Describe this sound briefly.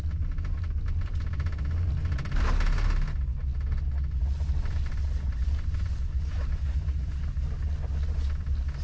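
Steady low rumble inside a moving Strawberry gondola cabin as it rides the cable up the slope.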